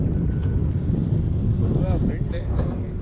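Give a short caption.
Steady wind rumble buffeting an action camera's microphone on open water.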